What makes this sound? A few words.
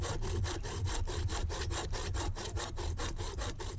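bow saw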